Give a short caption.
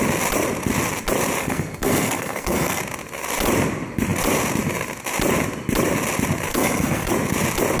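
Fireworks display.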